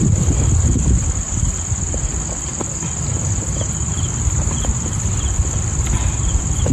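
Steady, high-pitched insect chirring, with a fainter chirp repeating about twice a second, over a low background rumble. A short sharp knock comes near the end.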